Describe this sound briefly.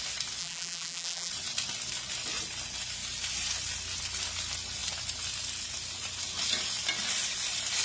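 Breaded cube steaks frying in hot grease in a cast-iron skillet: a steady crackling sizzle, with a few light clicks as the steaks are lifted out with metal tongs.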